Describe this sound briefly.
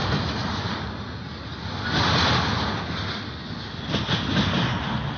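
Double-stack intermodal train's well cars rolling past close by.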